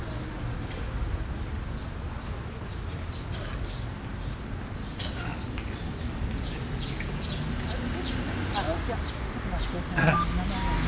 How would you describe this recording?
two traffic signs giving acoustic signals in matsumoto city - traffic and passenger passing by, international city scapes - social ambiences and topographic field recordings